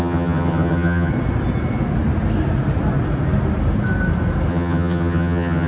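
MTR Island Line M-Train (Metro-Cammell electric multiple unit) running into the station behind the platform screen doors: a steady low rumble of wheels and traction equipment.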